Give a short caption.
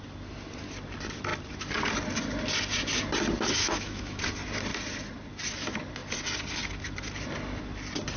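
Stiff paper cards rustling and sliding against each other as a small stack of art cards is handled and shuffled by hand, in short irregular scrapes and swishes.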